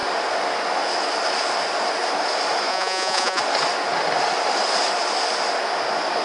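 Steady rushing noise, with no voices or sudden sounds.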